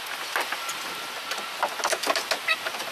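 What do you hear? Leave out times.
Sparse light knocks and clicks of timber and tools being handled on scaffolding, with birds calling in the background.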